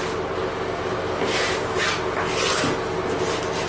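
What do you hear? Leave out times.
Paintbrush scrubbing wet liquid waterproofing membrane onto fiberglass mesh tape.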